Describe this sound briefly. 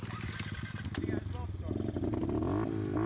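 Kawasaki KLX110R pit bike's small four-stroke single-cylinder engine with a Big Gun EVO full exhaust, ridden hard on a dirt trail, its note rising and falling over and over with the throttle.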